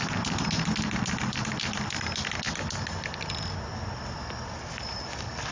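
Aerosol spray paint can being shaken, its mixing ball rattling in quick, irregular clicks that die away about three seconds in.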